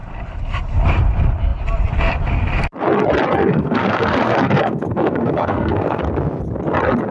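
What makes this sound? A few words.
wind noise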